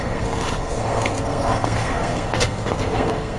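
Footsteps of a man walking on a paved driveway: a few scattered steps over a faint steady outdoor background, the sharpest about two and a half seconds in.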